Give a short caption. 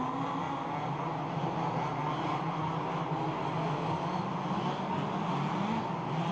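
Several 1/5-scale HPI Baja RC buggies' small two-stroke petrol engines running at once during a race, each pitch rising and falling as the throttle is opened and closed.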